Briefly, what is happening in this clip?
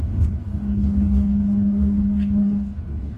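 Cabin noise of a Boeing 737-800 taxiing after landing: a loud, steady low rumble from its CFM56 engines and rolling wheels.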